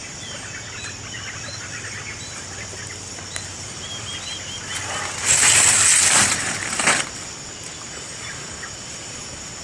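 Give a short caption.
Steady, high-pitched chorus of insects at a tropical forest edge, with scattered short bird calls.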